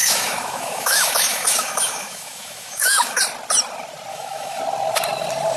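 Three clusters of short, harsh bursts, then a steady engine hum that builds over the last two seconds as traffic passes on the road.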